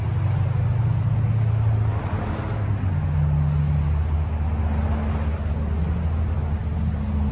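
Road traffic on a nearby highway: a steady low rumble with the drone of truck engines.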